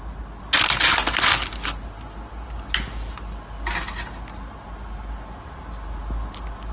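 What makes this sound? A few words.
paper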